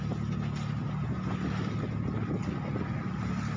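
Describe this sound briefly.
Outrigger fishing boat's engine running steadily with a constant low hum as the boat travels, with water rushing and splashing along the hull and outrigger floats.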